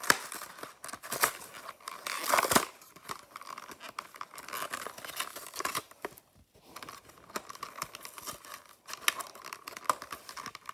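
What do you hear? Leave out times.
Cardboard backing and clear plastic blister of a die-cast toy car package being torn open and pulled apart by hand: irregular tearing, crinkling plastic and sharp crackles, with a few louder rips.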